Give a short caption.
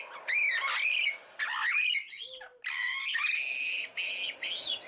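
Amazon parrots calling loudly, a string of harsh squawks with bending pitch and short breaks between them, the excited calling of birds riled up.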